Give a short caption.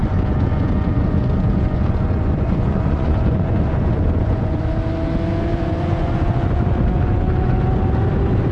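Sport motorcycle engine at track speed, its pitch climbing as it accelerates and dropping as it slows, under heavy wind noise on the microphone.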